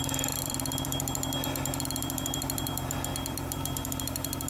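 Spinning reel drag clicking in a rapid, even run as a large lake trout pulls line off the spool against the bent rod. The angler thinks the drag was set a little too loose.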